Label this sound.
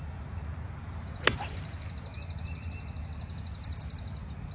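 golf shot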